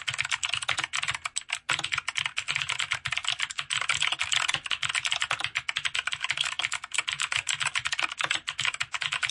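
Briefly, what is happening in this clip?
Fast, continuous typing on a TMKB T63 mechanical keyboard with TMKB Blue clicky switches, similar to Gateron Blues, under ABS keycaps on an aluminum plate in a plastic case. It makes a dense clatter of sharp clicks with a few short breaks.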